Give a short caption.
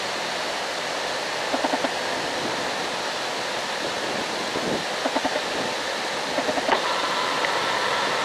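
JCB JS205SC excavator working at a distance: a steady diesel engine and hydraulic drone, broken by three sharp knocks spread through it.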